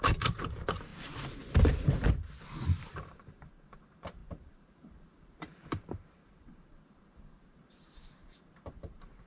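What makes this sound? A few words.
car interior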